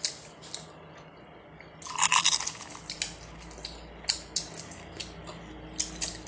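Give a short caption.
Biting into and chewing roasted corn on the cob: a scatter of short, sharp crunches as kernels are bitten off the cob.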